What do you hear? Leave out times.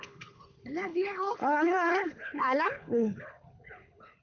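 A dog whining and yelping.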